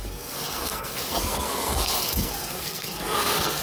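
A hand stirring and pushing down vermiculite soaking in water in a plastic bucket: soft swishing and sloshing, with a couple of low bumps about halfway through.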